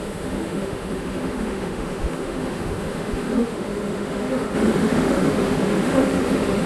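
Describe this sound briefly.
Western honeybees buzzing en masse on the comb: a dense, steady hum of many wings.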